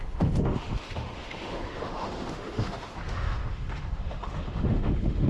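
Wind buffeting the microphone over water lapping against a kayak hull, with splashes from a kayak paddle.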